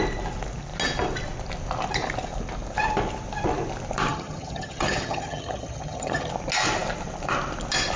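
Metal ladle stirring a wet liver-and-masala curry in a pressure cooker, knocking and scraping against the pot's inside with irregular clinks, some ringing briefly.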